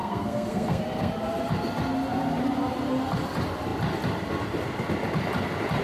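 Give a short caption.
Keio 8000-series electric train pulling out and accelerating past.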